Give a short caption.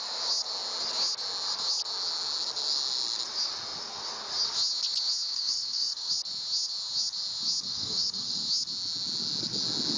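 Hieroglyphic cicada (Neocicada hieroglyphica hieroglyphica) calling.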